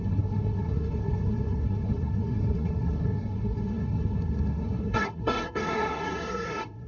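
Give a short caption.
Engine and road noise of a Volvo multi-axle coach at highway speed, heard from inside the cab, with the horn sounding.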